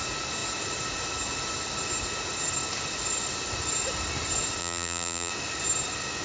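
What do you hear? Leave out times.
Cicadas droning steadily in a high-pitched whine.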